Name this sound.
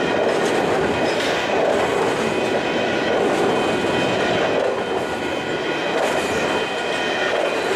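freight train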